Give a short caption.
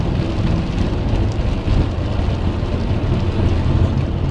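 Steady noise inside a car driving at motorway speed in rain: tyres on the wet road and rain on the windscreen, over a low engine hum.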